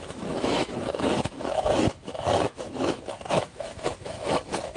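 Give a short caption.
Fluffy, dry shaved ice crunching and squeaking as it is bitten and chewed close to the microphone, a quick dense run of crisp crackles.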